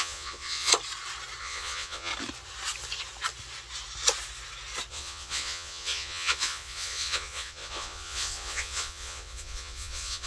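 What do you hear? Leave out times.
Thick glossy pages of a large hardcover photobook being turned by hand: faint paper rustling and sliding, with light ticks and taps as pages flip over and settle.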